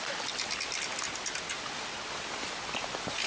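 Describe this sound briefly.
Lakeshore ambience: a steady hiss of small waves lapping on a rocky shore, with scattered light clicks and a few short hissing bursts.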